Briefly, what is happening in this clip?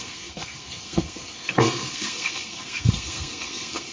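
Irregular footsteps and small knocks over a steady faint hiss.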